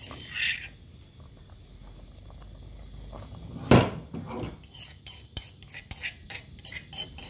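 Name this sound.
cooking pot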